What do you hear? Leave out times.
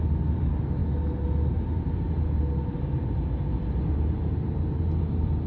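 Steady road and engine noise heard inside a moving car's cabin: a low rumble with tyre hiss, at a constant speed with no changes, and a faint steady whine over it.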